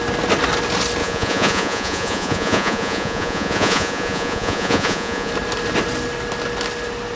Soundscapes > Indoors
Recorded from my iphone of a toner-based printer at work used to print labels. its printing clearance labels here